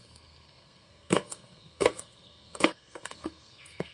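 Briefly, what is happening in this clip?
Kitchen knife chopping eggplant on a plastic cutting board.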